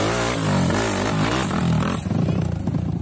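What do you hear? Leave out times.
Trail motorcycle engines revving hard on a steep dirt hill climb, their pitch rising and falling.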